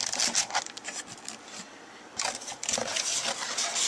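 Unboxing handling noise: a clear plastic packaging bag crinkling and a cardboard box being handled, a run of rustles and light knocks with a short lull about two seconds in.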